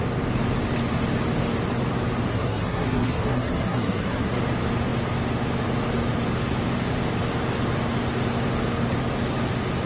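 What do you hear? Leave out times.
A vehicle engine idling steadily, an unchanging low hum over a constant background rush.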